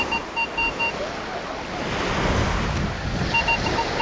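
Vanquish 540 metal detector giving short repeated beeps as its coil passes over a buried target: a run of about four beeps at the start and another near the end. The detectorist reads the signal as a penny. Surf and wind noise underneath.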